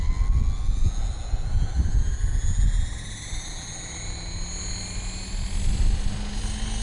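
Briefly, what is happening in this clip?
Radio-controlled helicopter spooling up on the ground.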